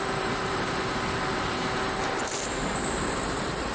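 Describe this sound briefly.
Loud, steady rush of air over an RC motor glider, heard through its onboard camera's microphone, with the thin high whine of its motor wavering up and down in pitch.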